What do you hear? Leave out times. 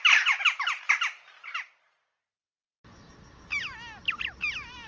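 Western jackdaws calling.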